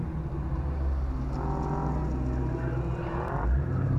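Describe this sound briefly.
Car engine heard from inside a waiting car's cabin.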